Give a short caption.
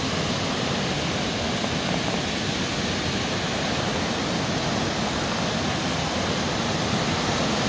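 River in flood: fast, churning floodwater rushing in a steady, loud, unbroken wash of noise.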